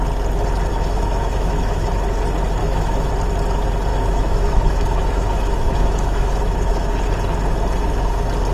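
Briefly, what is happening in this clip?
Steady low hum with faint steady tones over an even hiss, the running sound of a boat sitting on calm water, with a few faint clicks.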